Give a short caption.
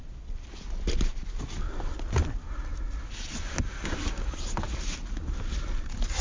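Rustling of a landing net and a padded unhooking cradle as a pike is handled in them, with several sharp knocks, over a steady low rumble.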